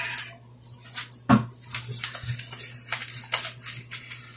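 Shower curtain hooks being handled on the curtain rod: a short rustle, one sharper knock about one and a half seconds in, then scattered light clicks and rustles.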